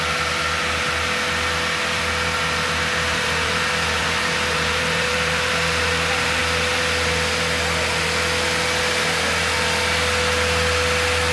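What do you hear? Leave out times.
Marine straddle crane (boat travel lift) engine running steadily as it lowers a boat on its slings, with a steady whine over the engine hum.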